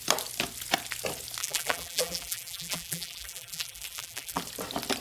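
A frying sizzle with many light clicks and scrapes as play green beans are sautéed with a plastic spatula in a toy frying pan.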